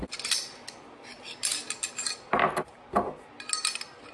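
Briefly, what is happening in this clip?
Pistol being field-stripped and reassembled by hand: irregular metal clicks, clacks and knocks as the slide comes off the frame, small parts are handled and set down on a wooden table, and the slide is fitted back on.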